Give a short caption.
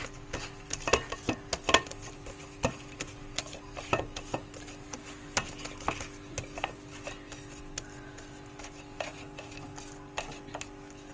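Hands pressing and patting soft pizza dough out across a greased metal pizza pan, giving irregular light taps and knocks against the pan, over a steady low hum.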